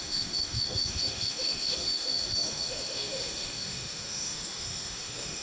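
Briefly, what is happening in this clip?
A rapid series of short hoots at one pitch, in two runs.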